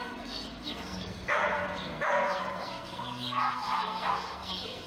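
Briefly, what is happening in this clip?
A dog barking.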